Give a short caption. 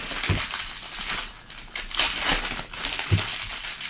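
Foil trading-card packs (Panini Prizm Premier League soccer) crinkling and crackling as they are handled and torn open by hand. There are a couple of short lulls early on.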